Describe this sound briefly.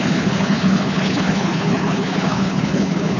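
Boat engine running steadily with a low hum, over rushing water.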